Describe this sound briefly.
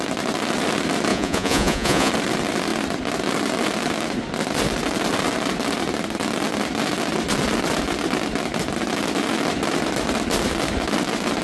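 Fireworks display at full intensity: a dense, continuous barrage of shells bursting and crackling in rapid succession.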